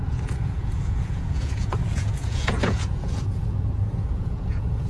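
Steady low rumble of a Maruti Suzuki Swift's engine and tyres, heard inside the car's cabin while driving, with a few short clicks. The clearest clicks come about three seconds in.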